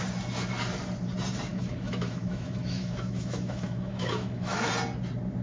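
Sheet-metal rear fender patch panel being handled and test-fitted against the car body: light scraping and rubbing of metal on metal, with a few sharper scrapes near the end, over a steady low hum.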